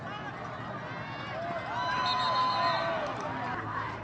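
Football crowd in the stands shouting and cheering over one another during a running play, swelling to its loudest about two seconds in, where one voice holds a long yell.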